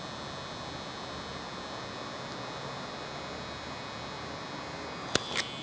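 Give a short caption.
Permanent-makeup machine pen running with a steady high buzz as its needle draws fine hairstroke lines.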